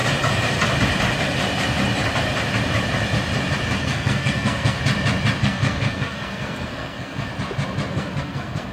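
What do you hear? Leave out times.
Freight train of hopper wagons rolling past, its wheels clicking rapidly and evenly over the rail joints.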